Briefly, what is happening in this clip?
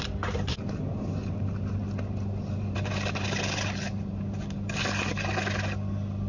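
Kitchen knife chopping a bar of chocolate on a cutting board.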